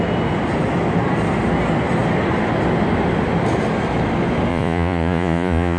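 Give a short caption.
NJ Transit double-deck passenger coaches rolling past close to the platform: a loud, steady rumble of wheels on rail and running gear.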